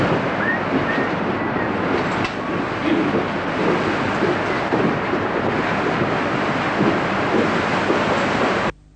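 Steady rushing noise of rain and wind, with scattered soft knocks like footsteps on a wooden walkway. It cuts off suddenly near the end.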